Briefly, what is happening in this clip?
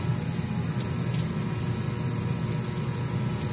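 Dental lab vibrator running with a steady, even hum as dental stone is vibrated into an impression to pour a model.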